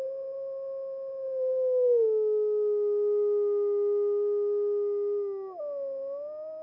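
Grey wolf howling: one long howl that steps down in pitch partway through, breaks briefly about five and a half seconds in, then carries on a little higher and fades near the end. It is the call a wolf makes to its pack.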